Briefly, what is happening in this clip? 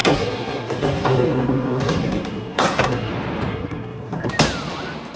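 Skateboard wheels rolling on a concrete skatepark floor, broken by several sharp clacks and thuds of the board hitting the ground.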